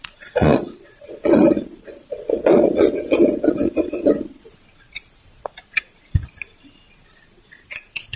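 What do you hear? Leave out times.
Scattered light metallic clicks and a dull knock from hand tools and metal parts as a technician fits a cam-setting tool to the reciprocator mechanism of an embroidery machine head.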